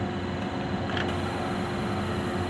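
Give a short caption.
Steady electrical hum of a red Nanao Line electric multiple unit standing at the platform, its onboard auxiliary equipment and fans running.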